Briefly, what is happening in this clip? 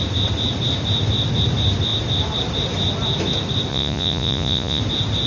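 A cricket trills on and on at one high, steady pitch.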